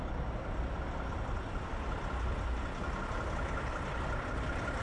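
Mack dump truck's diesel engine running as the truck drives slowly toward the camera, a steady heavy rumble. A thin high whine grows stronger during the last two seconds as the truck draws near.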